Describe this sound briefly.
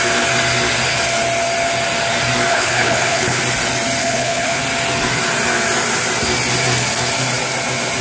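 Upright vacuum cleaner running steadily over carpet, its motor holding a constant whine.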